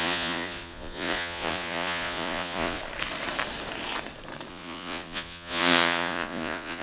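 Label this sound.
sponge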